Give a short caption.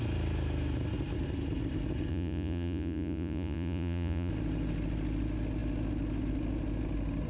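Aprilia Tuono sport motorcycle engines accelerating hard.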